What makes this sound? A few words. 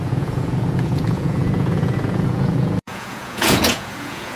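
door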